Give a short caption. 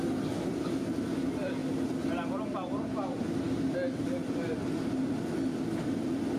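Commercial gas wok range and its extraction hood running with a steady, loud rush of burner flame and fan noise.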